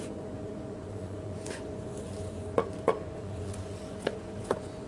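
Hammer knocking a pressure-treated wooden crosspiece down into a notched joint. A few sharp taps come in the second half: two louder ones close together, then lighter ones.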